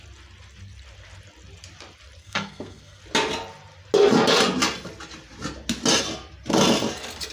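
Aluminium cooking pot and metal charcoal stove clattering as the pot is lifted off the stove: a couple of knocks about two and a half seconds in, then loud ringing metal bangs and scrapes, the loudest just before the end.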